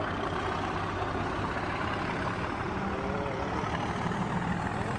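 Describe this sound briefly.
Colas Rail Freight class 37 diesel locomotive's English Electric engine running loud under power as it approaches and passes close.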